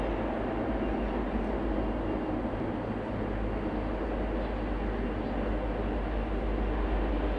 Recorded in the late evening on the west facing slope of preserve hill between Blanca and JLK apartment buildings. I [placed the Zoom H1 on the ground on a tripod about 4 inches from the grass. The mic was angeled slightly south-west towards the sports fields below. No dead cat used.